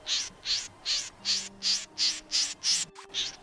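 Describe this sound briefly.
Common snipe calling.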